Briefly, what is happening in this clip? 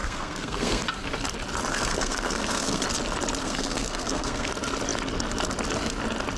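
Mountain bike rolling fast downhill: steady noise of knobbly tyres on dirt and stones with the bike rattling, and wind buffeting the microphone.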